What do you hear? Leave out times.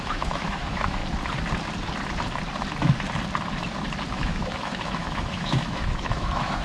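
Light rain pattering on the sea and the small outrigger boat, a steady patter of many small ticks. Now and then there are small splashes in the water-filled hold as a fish is handled in it.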